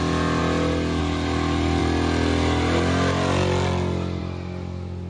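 Chevrolet S-10 pickup's engine pulling away under throttle with a loud exhaust note. It holds a steady pitch for about three seconds, then fades as the truck passes by.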